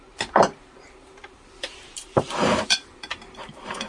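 Light knocks and clicks of a white ceramic serving dish being moved and turned on a wooden cutting board, the sharpest a quick double knock about half a second in, with a short scrape about halfway through.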